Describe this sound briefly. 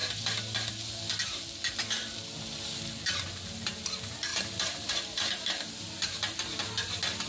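Street-stall stir-frying: a metal spatula scraping and clacking rapidly against a hot pan while the food sizzles, over a low steady hum.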